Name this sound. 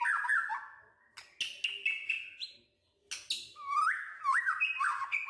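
shama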